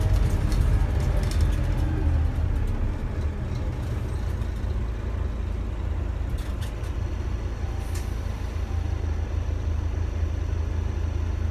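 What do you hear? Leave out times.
Scania OmniDekka double-decker's DC9 five-cylinder diesel heard from the upper deck.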